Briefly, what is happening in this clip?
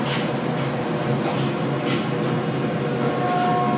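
Montgomery Kone elevator carrying its car down to the ground floor.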